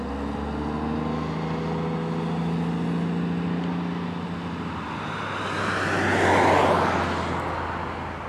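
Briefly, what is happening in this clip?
1986 Peterbilt 310 garbage truck's diesel engine idling steadily up close.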